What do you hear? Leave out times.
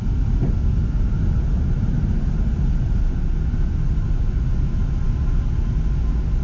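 Tram running along the track, heard from inside: a steady low rumble with a faint whine that rises and falls.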